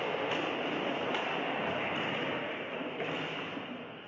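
Rattan weapons striking shields and armour in SCA heavy-combat sparring: several sharp knocks over a steady noisy hiss.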